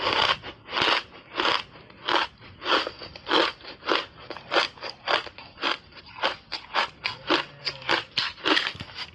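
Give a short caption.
Ice chunks coated in matcha powder being crunched and chewed in big bites.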